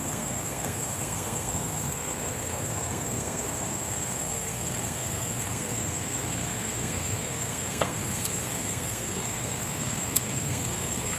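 Insects trilling steadily in one unbroken high-pitched tone, with two brief sharp clicks in the last few seconds.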